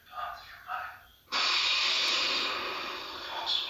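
Star Wars film audio from the Death Star tree topper's speaker: a few short snatches of speech, then, about one and a half seconds in, a sudden loud hissing breath from Darth Vader's respirator that fades away over about two seconds.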